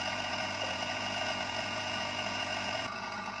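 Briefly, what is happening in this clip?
Hot-air rework gun blowing steadily, its blower motor giving a constant hum, while a surface-mount receiver IC on a radio circuit board is desoldered and replaced.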